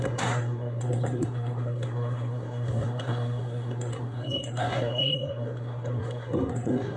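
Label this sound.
computer mouse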